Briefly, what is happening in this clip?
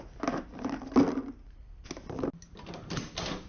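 Handling noise of fishing gear: irregular knocks, clatters and rattles from a plastic tackle box of lures and a rod being carried.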